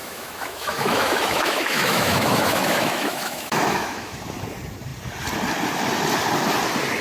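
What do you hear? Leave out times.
Small sea waves washing onto a sandy shore, rising and falling in repeated swells, with wind buffeting the microphone.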